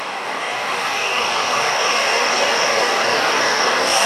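Taiwan Railways EMU800 electric multiple unit passing close by, its rumble and wheel-on-rail noise growing steadily louder as it draws near. A thin steady high whine comes in about two seconds in.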